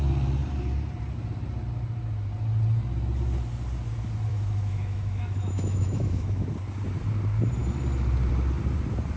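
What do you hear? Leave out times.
Ferrari V8 supercar engines running in slow town traffic.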